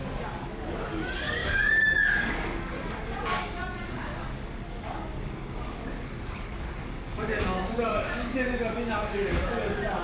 宜蘭市南門里, Yilan City - In the fast food restaurant
McDonald's, Ordering counter
Sony PCM D50+ Soundman OKM II
Yilan City, Yilan County, Taiwan, 5 July 2014